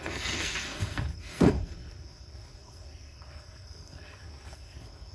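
A plywood panel topped with rubber matting scraping as it is slid out of a pickup's bed, then one sharp knock about one and a half seconds in.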